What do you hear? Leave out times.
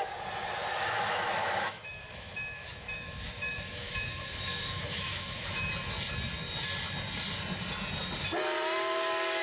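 Two steam locomotives, a 2-8-0 and a 2-8-2, working a train amid heavy hissing steam.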